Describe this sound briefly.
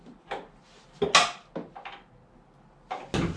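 Scattered knocks, clicks and clunks of hands and tools working on the body and parts at the front of a car while the AC condenser is being removed.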